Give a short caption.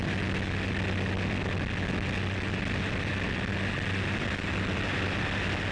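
Light aircraft's piston engine and propeller heard from inside the cabin in flight: a loud, steady drone with rushing air noise.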